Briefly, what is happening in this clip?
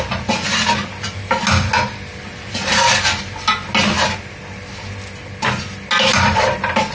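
Wooden spoon stirring chicken pieces in a stainless steel pot, scraping and knocking against the pot at irregular intervals.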